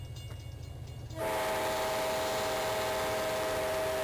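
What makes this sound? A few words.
train horn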